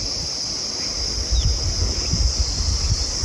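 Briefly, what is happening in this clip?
Steady, high-pitched chorus of insects chirring.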